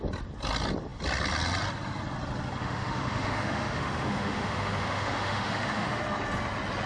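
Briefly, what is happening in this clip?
Engine of an off-road vehicle running under load as it pushes through icy water, its pitch rising and falling as it revs, with frequent short sharp knocks and crackles.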